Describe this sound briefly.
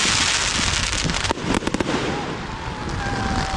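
Aerial fireworks display: many sharp bangs of shells bursting in quick succession.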